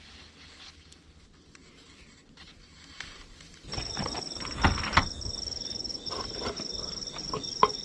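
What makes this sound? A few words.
insects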